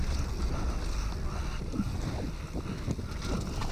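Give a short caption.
Wind rushing over the microphone of a camera riding along on a fast downhill mountain-bike descent. Under it runs a steady low rumble with frequent knocks and clatter from the bike on rough ground.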